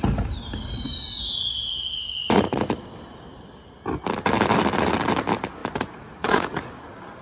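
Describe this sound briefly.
Fireworks going off: a run of sharp bangs.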